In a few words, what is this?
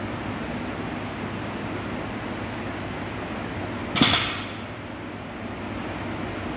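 barbell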